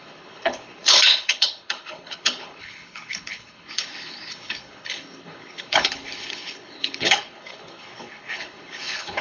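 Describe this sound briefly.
Scattered clanks, clicks and knocks of the cast-aluminium upper intake plenum on a Nissan 350Z's V6 being rocked and worked loose by hand, with scraping and rustling between them.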